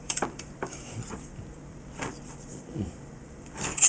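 Knife trimming excess pie dough around the rim of a pie pan: scattered light scrapes and clicks of the blade against the pan's edge, over a low steady hum.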